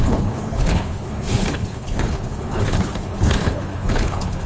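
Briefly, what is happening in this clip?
Double-decker bus running on the road, heard from inside on the upper deck.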